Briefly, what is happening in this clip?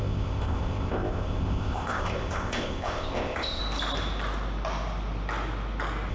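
Table tennis rallies: the ball clicking off the rackets and bouncing on the table in quick series, with pauses between points. A steady low hum runs underneath, and a few short high squeaks come during the rallies.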